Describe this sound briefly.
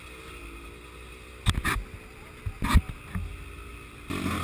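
Dirt bike engine running at speed, its pitch rising and falling with the throttle, heard from on the bike.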